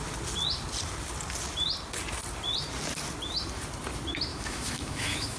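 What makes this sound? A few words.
bird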